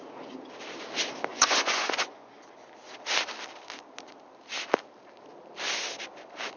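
Short bursts of rustling and scuffing with a few sharp clicks, the loudest cluster about one and a half seconds in.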